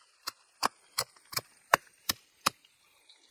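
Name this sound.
knife chopping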